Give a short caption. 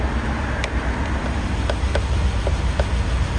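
Steady low rumble of street traffic.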